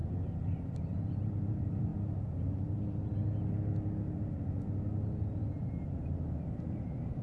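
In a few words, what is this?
vehicle engine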